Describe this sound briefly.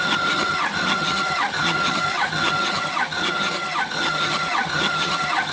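Starter motor cranking a newly rebuilt, never-fired Ford 6.0L Power Stroke V8 diesel for a compression test, without it firing.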